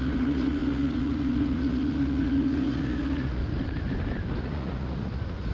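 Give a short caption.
Bajaj Pulsar NS200's single-cylinder engine, fitted with an aftermarket NMW Racing CDI, pulling steadily under way with wind rushing over the microphone. The engine note holds and rises slightly.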